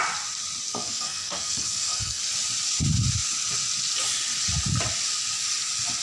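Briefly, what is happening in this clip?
Onions frying in oil in a non-stick pan with a steady faint sizzle, while a wooden spatula stirs and scrapes against the pan with scattered clicks.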